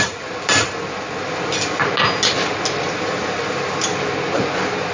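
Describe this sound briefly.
Hammer and steel tools striking and clanking on a blacksmith's anvil during knife forging.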